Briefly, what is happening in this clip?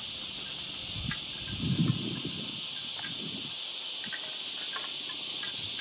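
Steady, high-pitched insect chorus droning without a break.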